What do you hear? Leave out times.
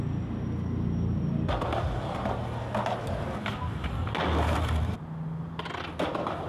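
Skateboard on concrete: wheels rolling.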